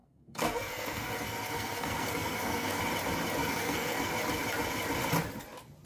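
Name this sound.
engine cranking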